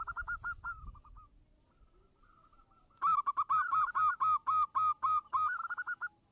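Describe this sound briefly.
Zebra dove (perkutut) singing.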